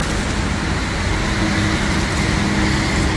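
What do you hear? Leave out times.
Steady road traffic noise from nearby city streets: a continuous low rumble of passing cars.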